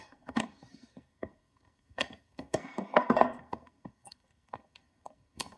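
Irregular clicks and metallic clinks, with a busier rattling stretch around the middle, from a Model T ignition coil being adjusted and handled in the wooden box of a coil tester.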